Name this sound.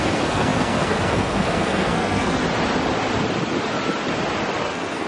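waterfall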